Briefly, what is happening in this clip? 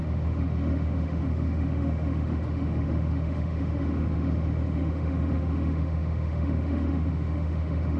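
The Cummins ISC inline-six diesel of a 1999 Nova Bus RTS transit bus idling steadily, heard from on board.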